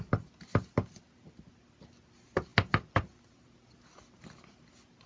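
Clear acrylic stamp block tapped repeatedly on an ink pad to ink a greeting stamp: a run of five quick knocks, then a pause and a second run of four.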